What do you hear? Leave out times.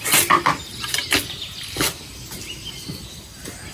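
A handful of knocks and clatters of plastic basins being picked up and handled.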